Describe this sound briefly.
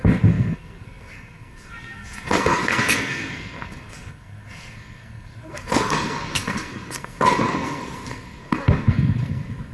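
Tennis balls struck by rackets and bouncing on an indoor hard court.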